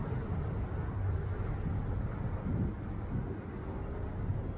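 Loud, steady low rumble of city traffic, with a faint tone rising above it in the second half.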